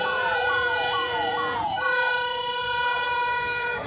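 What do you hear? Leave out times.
A conch shell (shankh) blown in two long, steady blasts.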